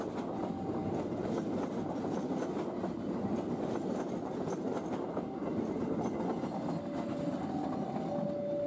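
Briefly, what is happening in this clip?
KA Majapahit passenger train's coaches rolling past close by, with steady wheel-on-rail noise and clatter over the rail joints.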